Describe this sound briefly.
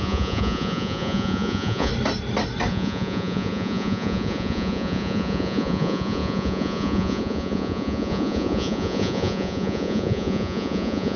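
Kawasaki-built NYC subway car with Alstom OptONIX IGBT-VVVF traction inverters accelerating.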